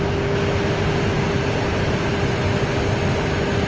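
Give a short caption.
Steady rushing noise inside an Airbus A320 cockpit while taxiing, with a constant hum running through it.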